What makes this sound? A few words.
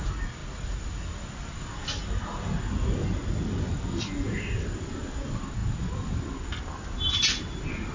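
cricket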